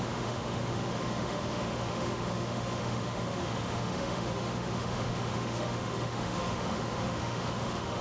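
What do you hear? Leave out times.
Steady drone of a Cessna 182's six-cylinder Lycoming engine and propeller, heard inside the cabin during the approach.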